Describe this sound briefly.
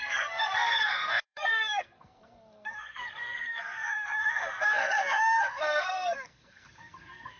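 Roosters crowing again and again, about six long crows in turn, some of them overlapping one another.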